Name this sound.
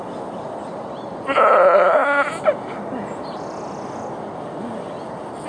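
sheep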